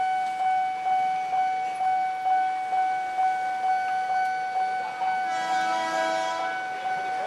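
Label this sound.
crossing bell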